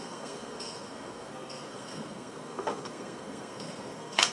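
Handling of makeup tools and a folding hand mirror: a light click about two and a half seconds in and a sharper clack near the end, over faint high ticks that recur irregularly.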